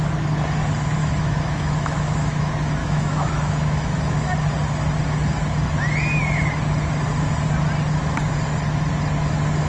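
Steady background noise with a constant low hum, broken by two sharp clicks and a short faint call about midway.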